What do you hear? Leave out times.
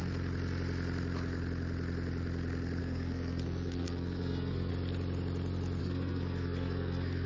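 BMW E30's engine running with a steady drone as the car circles.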